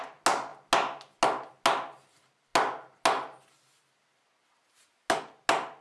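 Wooden carver's mallet tapping a glued walnut inlay down into its white oak recess: a run of about eight sharp wooden taps, a pause of about two seconds, then four more near the end.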